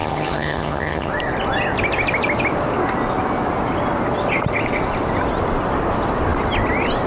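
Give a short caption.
Wild birds calling.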